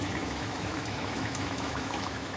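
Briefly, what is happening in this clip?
Samosas deep-frying in hot oil over medium heat: a steady bubbling sizzle.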